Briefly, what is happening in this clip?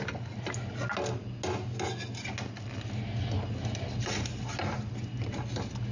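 Metal ladle stirring a thick meat stew in a stainless steel pot, knocking and scraping against the pot's sides at irregular intervals, over a steady low hum.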